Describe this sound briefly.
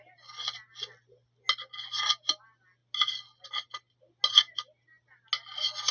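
Metal spoon clinking and scraping against a plate while food is scooped up: a run of sharp clinks with a brief ring, some drawn out into short scrapes.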